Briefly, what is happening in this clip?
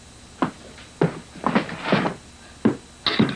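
A run of irregular knocks, thumps and clatters against a dining table and its dishes, as in a physical struggle.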